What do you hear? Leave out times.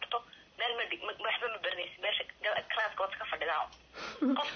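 A person talking over a telephone line, the voice narrow and thin, in quick phrases with short pauses.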